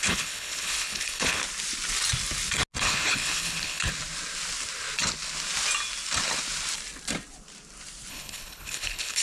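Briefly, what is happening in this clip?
A short-handled hoe chopping and scraping into dry, leafy soil, loosening the earth around the base of a plant.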